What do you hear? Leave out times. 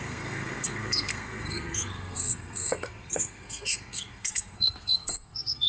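Caged orange-headed thrush (anis kembang) singing.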